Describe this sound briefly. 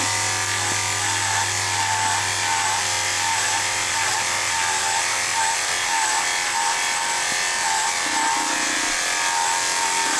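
Electric pet grooming clippers running with a steady high whine, the pitch wavering slightly as the blade works through a cocker spaniel's coat.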